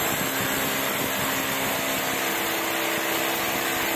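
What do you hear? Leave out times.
Corded electric drill boring into a concrete ceiling with a masonry bit, its motor running steadily.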